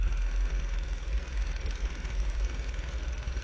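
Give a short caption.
Go-kart engine heard from on board, running continuously, its pitch rising and falling as the kart speeds up on straights and slows into corners, over a heavy low rumble.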